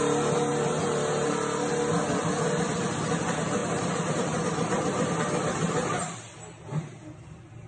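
Turbocharged drag car's engine running loudly and steadily, then shut off about six seconds in. A single knock follows about a second later.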